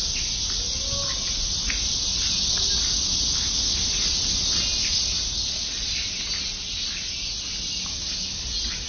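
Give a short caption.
Steady high-pitched chorus of summer insects in park woodland, with faint irregular clicks and a low rumble underneath.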